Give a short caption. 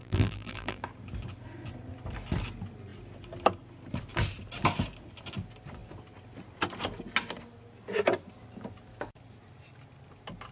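Irregular clicks, knocks and plastic rattles as a car's fuel pump module and its plastic lock ring are handled and seated in the fuel tank opening, over a steady low hum.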